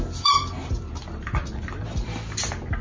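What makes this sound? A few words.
dog toy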